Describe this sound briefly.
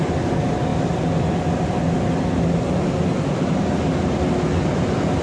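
Montreal Metro MR-73 rubber-tyred subway car heard from inside while running: a steady, loud rumble with a held whine that sounds like a jet engine.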